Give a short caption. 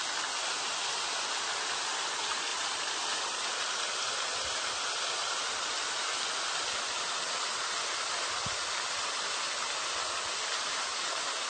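A steady, unbroken rushing hiss, like running water, with no change in level.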